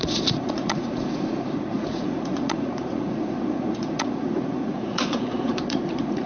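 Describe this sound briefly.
Typing on a computer keyboard: scattered, irregular keystrokes, with a couple of louder clicks, over a faint steady hum.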